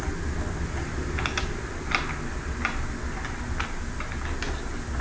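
Magnetic decision-maker pendulum desk toy swinging, giving faint, irregularly spaced ticks from about a second in, over a low steady hum.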